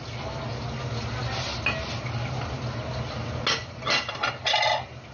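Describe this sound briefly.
Dishes, pots and cutlery clattering at a kitchen sink, in two bursts of sharp knocks and clinks.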